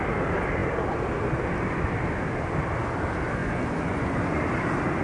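Jet aircraft engine running steadily on the ground: an even rushing drone that holds the same pitch and level throughout.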